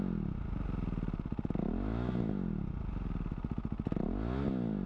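KTM Duke 390 single-cylinder engine running through an aftermarket Akrapovič-type slip-on exhaust, its throttle blipped so the revs rise and fall back to idle twice, with the tail of an earlier blip dropping away at the start.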